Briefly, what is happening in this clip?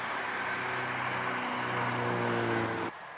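Steady highway traffic noise from buses and cars passing on a toll road.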